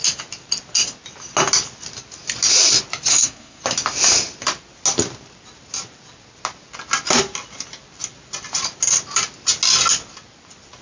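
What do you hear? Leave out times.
Clicks and clatter of a plastic hard-drive caddy tray and a metal 2.5-to-3.5-inch drive adaptor being handled and fitted together.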